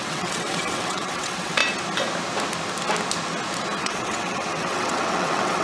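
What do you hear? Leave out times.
Whole feed corn burning in a blacksmith's coal forge, crackling and popping as it cokes, over a steady rush of forced air through the fire.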